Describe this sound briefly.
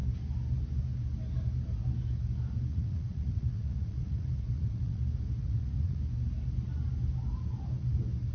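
Steady low rumble throughout.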